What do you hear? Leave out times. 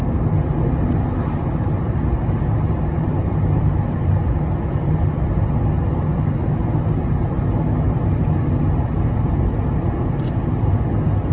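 Steady low rumble of a car driving at highway speed, heard from inside the cabin: tyre and engine noise on the road.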